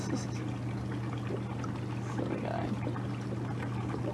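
Hot tub jets bubbling and churning the water, over a steady low hum.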